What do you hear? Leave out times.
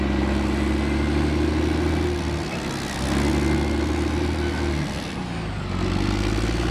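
M113 armoured personnel carrier's engine running loud and steady under load, its pitch falling away and climbing again several times as the throttle is eased off and reopened.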